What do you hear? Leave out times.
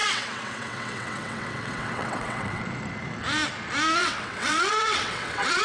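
Traxxas Jato 3.3's small two-stroke nitro engine revving hard in repeated throttle blips, its high whine rising and falling with each burst as the truck speeds along the pavement.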